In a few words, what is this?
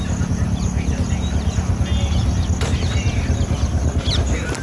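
birds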